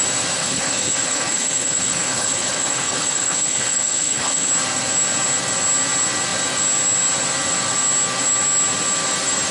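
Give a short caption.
DIY turbocharger-based gas-turbine jet engine running loud: a steady rush of noise with a high whine.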